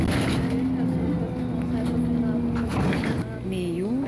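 Inside a moving city bus: the engine's steady hum with road noise.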